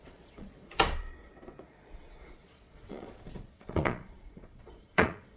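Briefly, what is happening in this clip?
About five separate sharp knocks and clicks, each short with a brief ring-out.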